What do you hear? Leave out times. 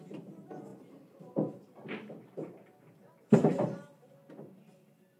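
Pool-hall background: scattered muffled voices and a few short knocks.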